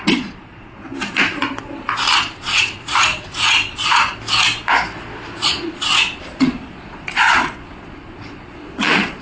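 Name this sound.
knife peeling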